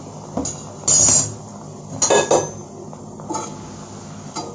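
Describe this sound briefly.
Metal spatula knocking and scraping against a flat iron tawa while a paratha is pressed and moved on it: a string of separate sharp clinks.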